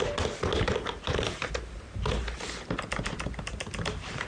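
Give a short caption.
Computer keyboard typing.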